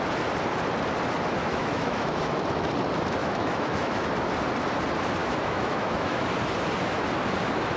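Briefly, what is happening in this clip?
Steady wind rush over the microphone of a motorbike-mounted camera at riding speed: an even hiss with no engine note standing out.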